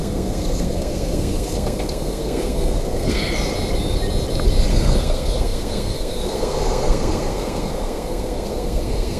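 Wind buffeting the camera microphone at height, a low rumble that rises and falls.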